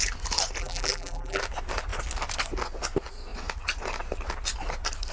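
Close-up crunching and crackling of crispy pata, the deep-fried pork knuckle's crisp skin, as it is pulled apart by hand and chewed: a dense run of quick crunches.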